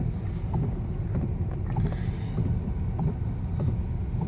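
Steady low rumble inside a car's cabin as it drives slowly along a wet, flooding road in heavy rain, with faint scattered ticks.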